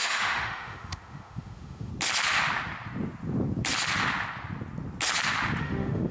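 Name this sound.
rifle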